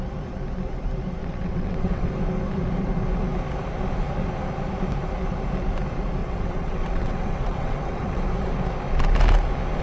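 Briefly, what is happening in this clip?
Air Tractor AT-802 single-engine air tanker in low flight: a steady turboprop engine and propeller drone under heavy wind rush, growing a little louder.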